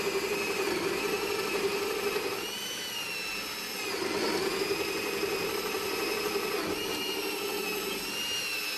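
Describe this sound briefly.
Bosch bench drill press running steadily with a wood drill bit, boring a row of holes into a wooden strip. The motor's whine is joined by a lower note that comes and goes as the bit cuts into the wood, with a few light knocks.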